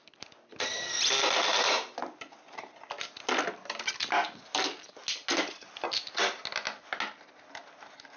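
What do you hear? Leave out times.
Cordless drill-driver driving screws into multiplex plywood panels.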